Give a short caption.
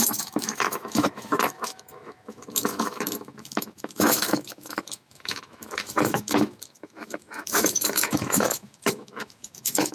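A bunch of keys on a keyring jangling and clinking in the hands in short, irregular bursts as they are sorted through, mixed with handling scrapes.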